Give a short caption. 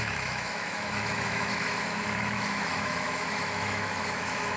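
Tractor engine running steadily under load, driving a Celikel single-row forage harvester as it chops a standing crop for silage.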